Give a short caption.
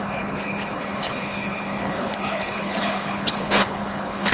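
Open-end spanners working the blade-shaft nut of a manual wire stripping machine.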